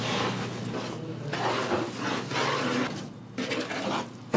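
A spatula scraping and stirring a thick chili-seasoning mixture around a nonstick wok, in repeated strokes with a brief pause about three seconds in.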